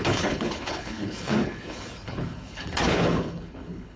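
A door being opened and shut, with a sharp knock about one and a half seconds in and a louder, longer bang about three seconds in.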